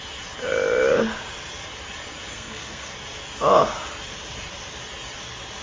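Flawless battery-powered facial hair remover running with a steady, faint high whir as it is worked over the eyebrow hairs. Two brief vocal sounds break in, about a second in and again near four seconds.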